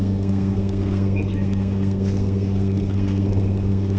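A boat motor running with a steady low hum, with a few faint light clicks over it.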